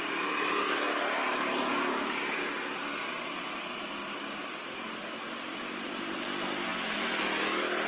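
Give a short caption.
Motor vehicles passing by.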